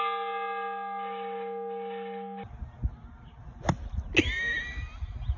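A large ship's bell ringing after a strike, several steady tones slowly fading, cut off abruptly about two and a half seconds in. Then two sharp hits a half second apart as a golf club strikes the turf.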